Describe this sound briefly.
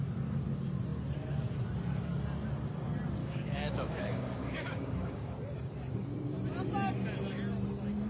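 Limited late model race-car engines droning steadily at low speed under caution.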